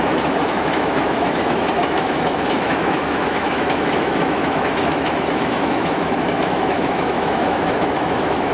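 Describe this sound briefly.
Victorian Railways R-class 4-6-4 steam locomotive R766 working its train past: a steady running noise from the engine and carriages.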